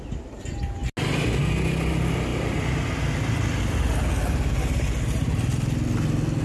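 A motor vehicle engine running close by, starting abruptly about a second in, loudest through the middle and easing off near the end.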